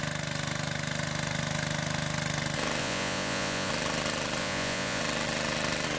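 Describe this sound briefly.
Small gasoline water-pump engine running steadily at a constant speed, with the rush of its water jet spraying from the outlet. Its engine note changes abruptly a few times.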